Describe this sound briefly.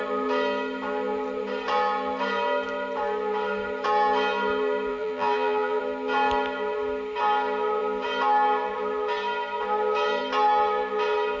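Full peal of the village church bells of Baldenheim.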